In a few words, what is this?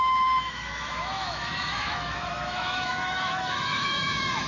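signal horn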